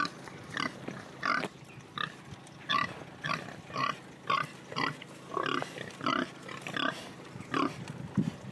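Pig grunting at close range: a rapid series of about thirteen short grunts, roughly one every half second, stopping shortly before the end.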